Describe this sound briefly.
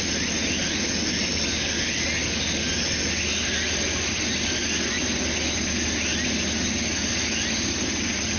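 Insects calling from the grass: a steady high trill.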